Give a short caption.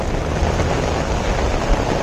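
Heavy rain falling steadily on a street and pavement, an even hiss of rain.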